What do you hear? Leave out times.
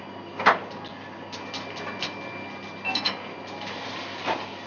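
Metal spoon knocking and scraping against a small pan on a gas stove: a handful of sharp clinks at uneven intervals.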